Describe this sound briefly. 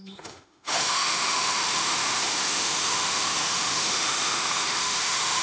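A cordless DeWalt drill runs a large hole saw through a fiberglass dash panel, making a steady gritty cutting whir.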